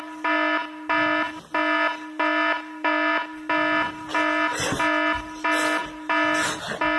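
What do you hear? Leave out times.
iPhone timer alarm ringing.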